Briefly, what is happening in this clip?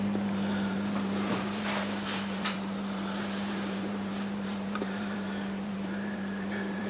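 Steady low electrical hum with a few faint clicks and a soft rustle as the capacitance dial of a valve capacitance bridge is turned by hand.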